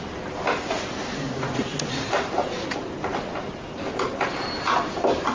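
Irregular clicks and knocks of a beauty machine's handpiece parts and connectors being handled and fitted together, about a dozen short taps with the sharpest near the end.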